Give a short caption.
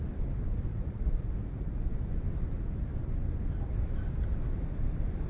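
Steady low rumble of background noise.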